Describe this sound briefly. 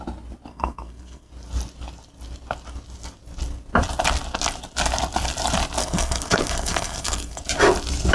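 Silicone spatula stirring and scraping thick choux pastry dough around a stainless steel saucepan as the flour paste is cooked until a thin film forms on the pan bottom.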